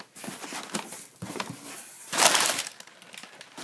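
Crumpled brown packing paper rustling and crinkling as a hand pushes it aside inside a cardboard shipping box, in irregular bursts with the loudest a little past halfway.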